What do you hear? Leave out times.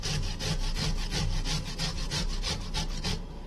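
Garlic cloves rubbed up and down a stainless steel box grater.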